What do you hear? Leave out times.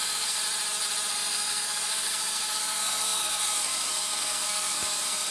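2009 Nissan Cube idling with a steady whine from its CVT transmission's oil pump over the engine. The owner takes it for the pump cavitating as it strains to draw dirty fluid through a plugged filter screen.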